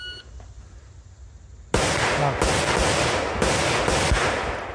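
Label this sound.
rifle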